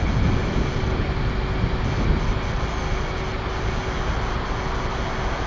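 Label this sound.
road traffic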